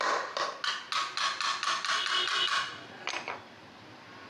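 Rapid metallic taps, about a dozen at four to five a second, then two more a moment later. These are hammer strikes on the valve spring retainers of a D15 diesel cylinder head, seating the freshly fitted valve collets.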